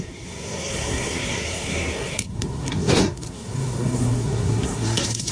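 Wind rumbling on the microphone, with a few short knocks and clicks from handling.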